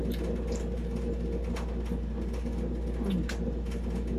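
A person chewing mouthfuls of lato (sea grapes) and rice eaten by hand, with a few soft mouth clicks, over a steady low hum.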